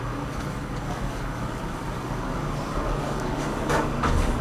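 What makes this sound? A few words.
elevator door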